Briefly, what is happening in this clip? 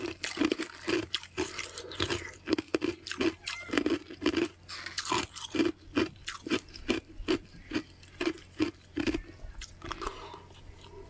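Ice being bitten and chewed close to the microphone: runs of quick, crisp crunches with short pauses between mouthfuls.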